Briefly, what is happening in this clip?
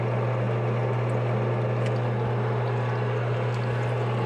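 Sunnen honing machine running with its coolant pump on: a steady low hum, with honing oil pouring from the nozzle and splashing into the tray.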